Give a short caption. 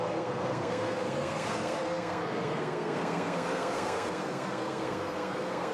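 A field of dirt late model race cars running laps on a dirt oval: many V8 engines at once, their pitch rising and falling in waves as cars come by and go away, with no pause in the noise.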